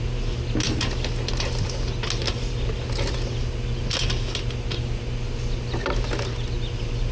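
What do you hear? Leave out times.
Ridgid SeeSnake sewer camera push cable being fed by gloved hands into a plastic vent stack: scattered light clicks and taps of the cable against the pipe.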